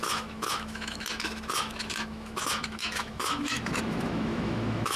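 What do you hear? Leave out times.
Hammer striking the steel sheet metal of a car body panel, knocking the floor edge up into place before welding. A short rushing hiss comes first.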